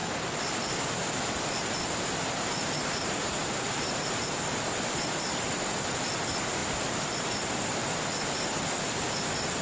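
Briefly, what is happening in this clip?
Outdoor ambience of insects.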